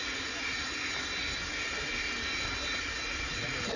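Steady outdoor background noise with faint, constant high-pitched tones. One brief, sharper sound comes near the end.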